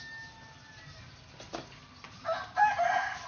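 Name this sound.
rooster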